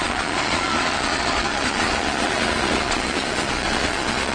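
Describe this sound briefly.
Lifted Jeep's engine working under load as it crawls up a steep dirt hill climb.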